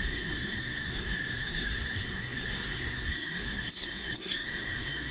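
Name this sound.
prinia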